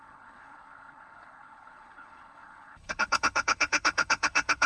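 A large flock of geese calling far off, a faint steady chatter of many birds. About three seconds in, this gives way to a loud, rapid, evenly spaced run of short calls, about nine a second, blown on a hunter's waterfowl call.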